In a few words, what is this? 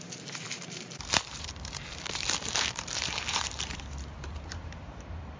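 plastic wrapper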